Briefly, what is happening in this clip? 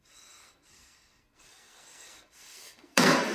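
A man breathing hard and panting in distress.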